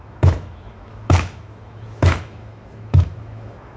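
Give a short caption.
Metal pipe tamper pounded down into earth fill at the crown of an earthbag dome, compacting the last bucket of fill.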